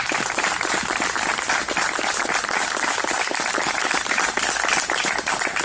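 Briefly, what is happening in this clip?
A small crowd clapping.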